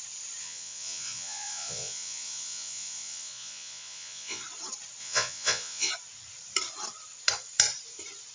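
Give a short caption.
Diced meat sizzling in hot oil in a nonstick wok as it is stirred with a spatula.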